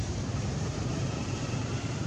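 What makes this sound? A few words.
engine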